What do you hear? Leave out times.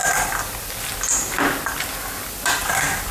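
A metal spoon stirring a mayonnaise-dressed salad in a metal mixing bowl, with light clinks and scrapes of the spoon against the bowl at irregular intervals.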